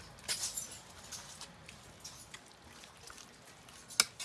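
White plastic ladle stirring thick seafood pajeon batter in a pan: wet squelching of the batter with scattered clicks of the ladle against the pan, the loudest a sharp knock about four seconds in.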